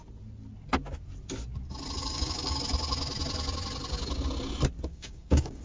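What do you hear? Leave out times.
Hacksaw cutting through a wooden dowel clamped in a small vise: a sharp click.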